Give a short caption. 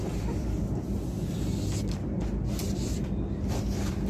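A hand rubbing and pressing along a WPC L-beading trim strip to stick it down on contact adhesive, with a few soft scrapes and taps over a low steady hum.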